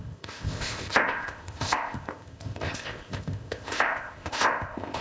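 Chef's knife slicing daikon radish and potato on a wooden cutting board, the blade knocking on the board with each cut: about five sharp knocks, irregularly spaced.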